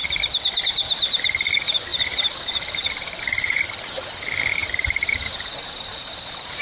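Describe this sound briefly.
Frogs and insects calling together.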